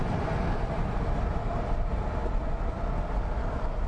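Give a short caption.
Steady road and engine noise inside the cab of a Dodge Power Wagon pickup truck cruising at highway speed.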